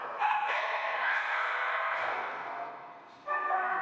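Dogs barking in a tiled room, each bark ringing on in the echo: a run of loud barks in the first two seconds that slowly fades, then another bark about three and a half seconds in.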